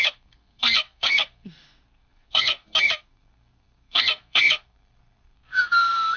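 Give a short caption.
Recorded dog sounds played from a dog-sounds phone app: a run of short, high yips in pairs.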